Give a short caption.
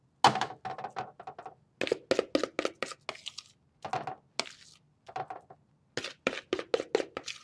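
A utensil scraping refried beans out of a mixing bowl: quick runs of scraping and knocking strokes against the bowl.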